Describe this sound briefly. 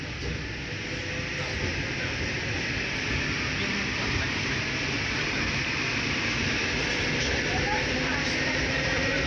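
Inside a passenger train carriage as the train pulls away and gathers speed.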